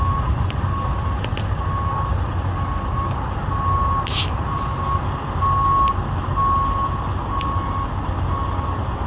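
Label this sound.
backup alarm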